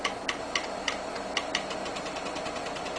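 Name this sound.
stepper motor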